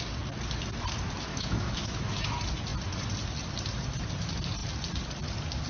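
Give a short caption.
Heavy tropical-storm rain falling steadily.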